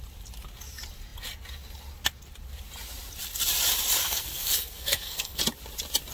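Food and packaging being handled while eating: soft rustling, scraping and scattered clicks, loudest as a rustle a little past the middle, over a steady low hum.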